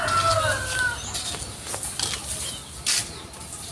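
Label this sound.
rooster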